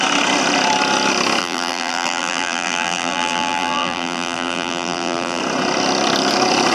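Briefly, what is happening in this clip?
Several racing kart engines running hard as a pack of karts passes. A dense, steady engine drone swells and fades as the karts come by, with a faint gliding engine pitch.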